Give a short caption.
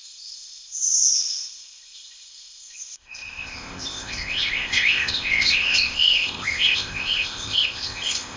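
Many small birds chirping and twittering in dense, rapid, overlapping high chirps.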